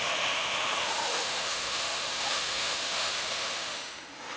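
Chopped broccoli and crumbled sausage sizzling steadily in a hot oiled pan. The sizzle drops away about four seconds in.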